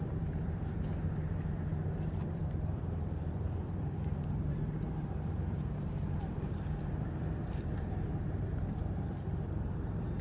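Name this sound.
engine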